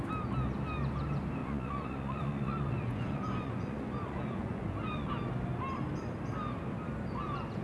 The songs of the seagulls during their evening congregation over the Royal Pavilion. The occasional rattle that can be heard to the left comes from the leaves of a nearby palm tree.
The City of Brighton and Hove, UK, 31 March 2015, ~19:00